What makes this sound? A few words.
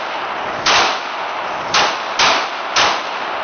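handgun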